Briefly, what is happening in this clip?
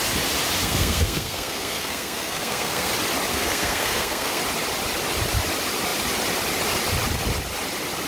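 Miin Falls, a waterfall about 50 m high, pouring into the pool at its foot: a steady, dense rush of falling water, with a few brief low bumps on the microphone.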